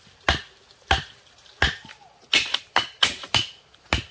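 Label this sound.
bamboo knocking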